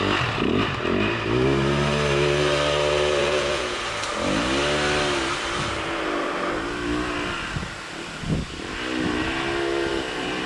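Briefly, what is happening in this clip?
Vehicle engine revved up and down again and again. Each rev's pitch rises and falls back.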